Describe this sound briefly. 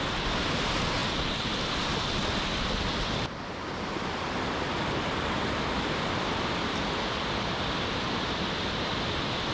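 Roaring whitewater of Colorado River rapids rushing past a kayak, with wind buffeting the camera microphone.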